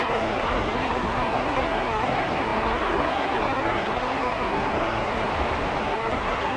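Steady rush of flowing water from a stream, an even hiss that does not change.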